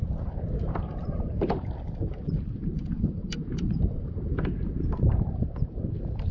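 Wind buffeting the microphone as a steady low rumble, with scattered small clicks and taps over it.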